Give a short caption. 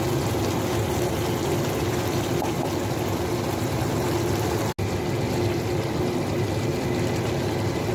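Chicken pieces frying and simmering in sauce in a pot, a steady bubbling sizzle over a constant low hum, with the sound dropping out briefly a few times.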